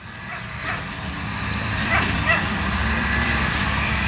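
A steady low hum that grows louder as the sound fades in, with a few faint short calls about half a second in and twice around two seconds in.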